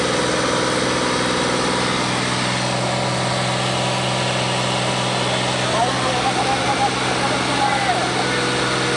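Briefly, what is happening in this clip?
A New Holland 3630 tractor's diesel engine holds a steady high speed.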